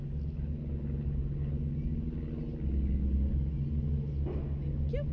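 A steady low hum over a deep rumble, cutting off abruptly near the end.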